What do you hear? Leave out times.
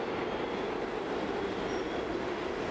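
R68/R68A subway train running into an underground station.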